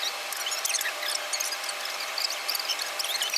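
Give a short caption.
Inflatable hot tub's air jets bubbling the water: a dense, steady fizz of many short, high-pitched bubble blips.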